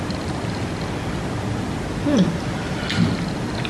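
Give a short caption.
Eating at a table: a few light clicks and taps of cutlery on a plate.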